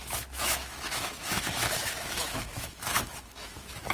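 Irregular rustling and scraping of a fabric tote bag and the books inside it being handled, with a louder rustle near the end.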